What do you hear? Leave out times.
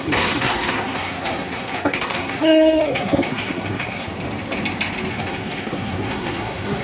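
Class 52 steam locomotive 52 8079, standing in steam while it is turned on a turntable: a steady hiss and low hum.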